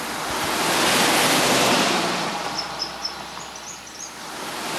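A soft rushing noise that swells up, dies away over a few seconds and starts to rise again near the end, with a few faint high chirps about halfway.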